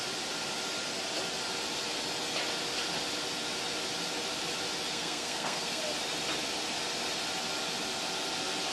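Steady hiss and hum of distillery machinery around a copper still, with a couple of light metallic clicks about two and a half and five and a half seconds in.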